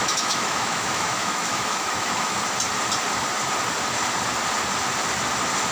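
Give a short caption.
Heavy rain falling steadily, an even, dense hiss at constant strength.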